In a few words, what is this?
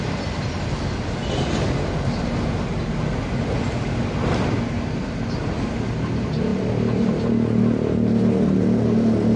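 truck engine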